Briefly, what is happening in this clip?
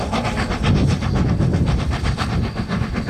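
A steam locomotive working hard as it passes with its train of carriages, with exhaust and wheels clattering over the rails.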